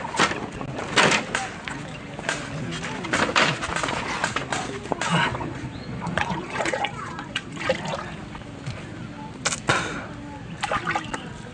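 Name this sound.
rooster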